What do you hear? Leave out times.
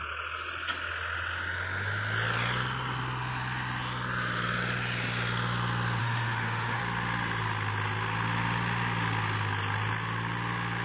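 New Holland 3630 tractor's diesel engine working under load, pulling a trailer heaped with sugarcane.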